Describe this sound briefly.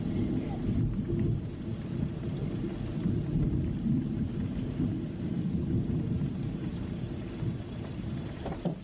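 Thunderstorm.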